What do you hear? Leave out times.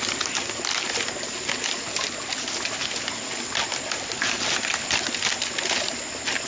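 Rustling and crackling with many scattered clicks.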